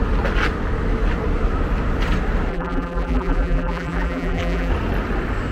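Steady city road-traffic rumble, with faint scattered clicks on top.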